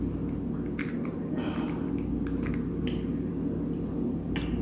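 A small plastic sauce packet being torn open and handled: a few faint crinkles and clicks, the sharpest about four and a half seconds in, over a low steady hum.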